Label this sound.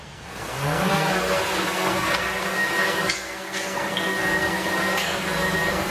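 drone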